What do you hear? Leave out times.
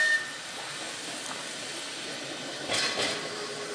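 Manx Electric Railway Car 1, a vintage electric tramcar, running past on its rails.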